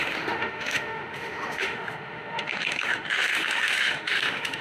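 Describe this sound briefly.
Clear plastic wrapping crinkling and crackling as a boxed amplifier is lifted out of its cardboard carton and handled, in irregular bursts.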